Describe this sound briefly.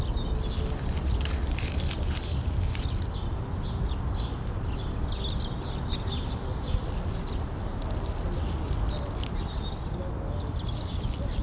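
Outdoor ambience: small birds chirping on and off over a steady low rumble.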